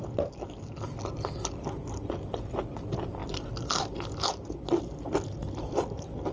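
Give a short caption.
Close-up chewing and mouth sounds of a person eating spicy beef-foot tendon and fat with rice by hand: many short, sharp, wet clicks.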